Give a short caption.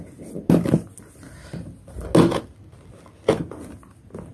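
Plastic parcel wrapping crinkling and tearing as hands pull at it to get it open, in several short rustles.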